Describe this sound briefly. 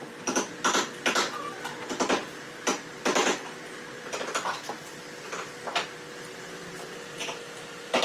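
Hardwood blocks being set down and knocked against one another on a wooden tabletop: irregular sharp taps and clacks, sometimes in quick pairs.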